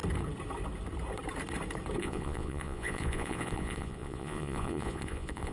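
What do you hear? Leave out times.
Muffled, low wind buffeting on the camera with choppy water slapping against a small boat's hull, and a few sharper knocks.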